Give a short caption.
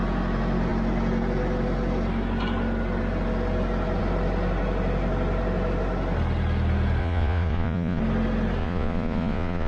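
Branson compact tractor's diesel engine running steadily at idle.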